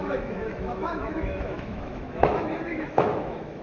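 Boxing gloves landing three sharp punches, about three-quarters of a second apart, in the second half. They sound over a steady background of shouting voices from the crowd and corners, with hall echo.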